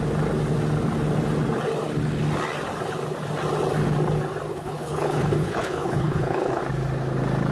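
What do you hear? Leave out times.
Rescue helicopter hovering close overhead, its rotors and turbine engines running steadily.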